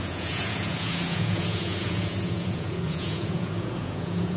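Dosa batter being spread on a hot nonstick tawa with the back of a steel ladle: a soft hiss and scrape of batter on the pan, over a steady low hum.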